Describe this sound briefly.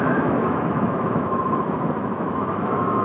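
Honda Africa Twin motorcycle engine running while the bike rides slowly.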